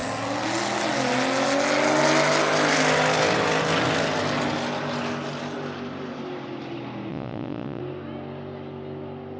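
Race car accelerating hard down a drag strip, its engine getting louder to a peak about two seconds in and then fading as it moves away.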